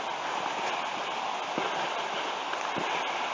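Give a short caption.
Rushing water of a small creek waterfall cascading over rock ledges, a steady hiss that grows gradually louder as it is approached.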